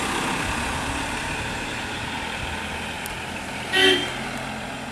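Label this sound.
car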